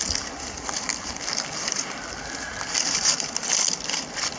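Dry fallen leaves crackling and rustling as the macaques shift on them, in short scattered bursts of crisp clicks that gather about three to four seconds in.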